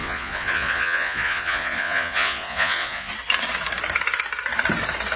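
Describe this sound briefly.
A long domino chain of standing playing cards toppling one after another on a tile floor.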